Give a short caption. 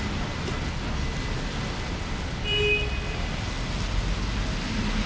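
City street traffic noise, a steady hum of vehicles.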